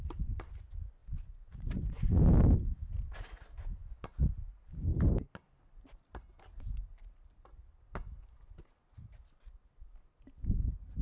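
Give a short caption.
A basketball bouncing on a concrete driveway and sneakers scuffing, heard as irregular knocks throughout.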